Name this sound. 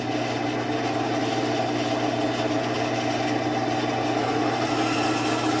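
bandsaw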